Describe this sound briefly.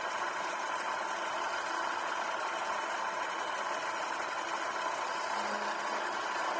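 Wood lathe running steadily while a hand-held turning chisel cuts into the spinning wooden spindle, throwing off shavings.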